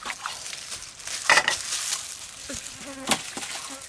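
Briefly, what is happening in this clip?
Knife cutting and scraping through a large piece of beef on a wooden chopping block as the meat is worked and shifted.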